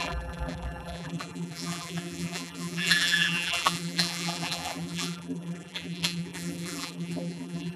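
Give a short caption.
A metal ladle and spoon clinking and scraping against a metal cooking pot, with sharp knocks scattered throughout, as pieces of chicken are scooped out of the broth.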